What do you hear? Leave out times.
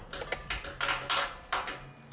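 Ratchet strap being cranked tight.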